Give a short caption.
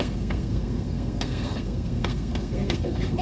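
Minced garlic sizzling in melted butter in a non-stick frying pan while a metal spoon stirs and scrapes it, with sharp clicks and taps of the spoon on the pan scattered throughout, over a steady low hum.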